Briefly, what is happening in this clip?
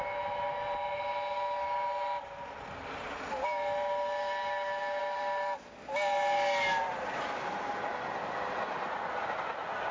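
Peppercorn A1 steam locomotive 60163 Tornado sounding its whistle, several notes at once, in four blasts: three long and a last short one.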